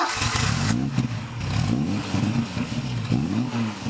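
Engine revving repeatedly, its pitch swinging up and down again and again. It starts abruptly with a burst of higher-pitched noise in the first second.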